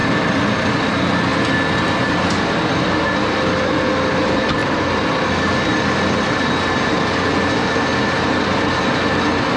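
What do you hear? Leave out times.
1941 Axelson engine lathe running under power: a steady mechanical gear-train hum with a thin, steady high whine over it.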